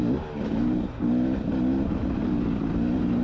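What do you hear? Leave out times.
Dirt bike engine running under load on a trail, its pitch rising and falling with the throttle.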